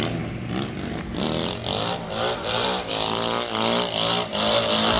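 A vehicle engine revving, its pitch rising and falling again and again, with short regular knocks through it.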